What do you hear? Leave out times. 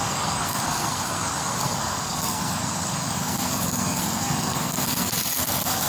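Crickets chirring faintly and steadily.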